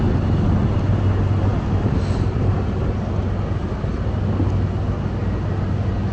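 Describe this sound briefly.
A steady low engine drone over general outdoor traffic noise.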